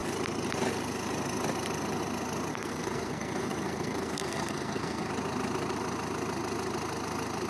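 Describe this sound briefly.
Snowcat's engine running steadily.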